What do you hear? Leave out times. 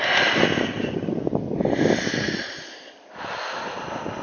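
A walker breathing hard and close to the microphone, about four heavy breaths, over a rough low rumble of wind buffeting and handling on the microphone.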